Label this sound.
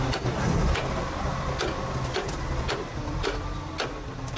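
knocking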